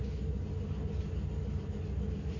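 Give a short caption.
Inside the passenger saloon of a Class 455 electric multiple unit running on the track: a steady rumble from the wheels and running gear, with a constant hum over it.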